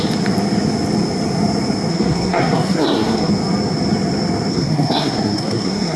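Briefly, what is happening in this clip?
Insects keep up a steady, high-pitched drone, with brief falling chirps here and there over a low, even background hiss.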